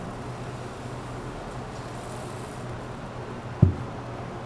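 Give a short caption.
Food preparation behind a waffle counter.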